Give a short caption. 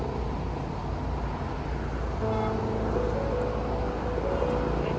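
Steady vehicle noise with indistinct voices.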